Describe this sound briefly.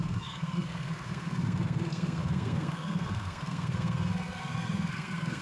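Motorcycle engine running at a steady road pace with a fast, even low pulsing, over the hiss of moving traffic.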